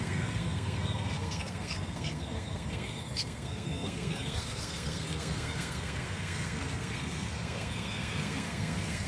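Busy pet-market ambience: a steady low rumble with background voices, and scattered short chirps and clicks from caged birds.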